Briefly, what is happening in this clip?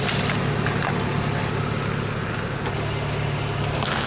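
A car idling and creeping forward while its tyre crushes plastic bottles and other objects: several bursts of sharp cracks and crunches over a steady low engine hum, which changes abruptly between short clips.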